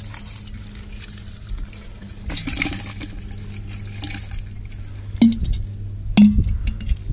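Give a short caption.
Water splashing and sloshing as water and fish are poured from a clay pot into another pot, in several short bursts, with dripping between.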